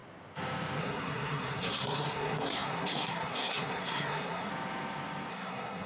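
A metal ladle scraping against a wok in about five short strokes, over a steady rushing kitchen noise that comes in suddenly about half a second in.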